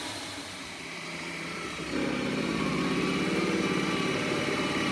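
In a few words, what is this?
drill press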